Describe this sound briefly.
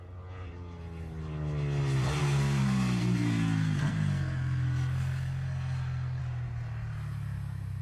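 Ducati 959 Panigale's L-twin engine accelerating toward the listener, its pitch climbing.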